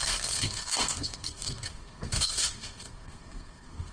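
Hockey card pack being torn open by hand: the wrapper crinkles and tears in a quick run of crackles, then the cards rustle as they are slid out and handled. The crinkling is busiest in the first three seconds and thins out near the end.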